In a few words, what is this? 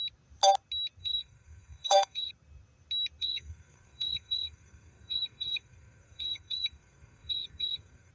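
remote controller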